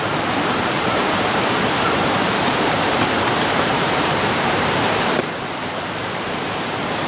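Steady rushing noise with no clear pattern, dropping a little about five seconds in.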